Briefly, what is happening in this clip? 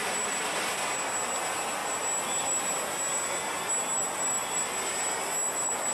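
Walkera Hoten-X quadcopter's electric motors and propellers buzzing faintly at a distance.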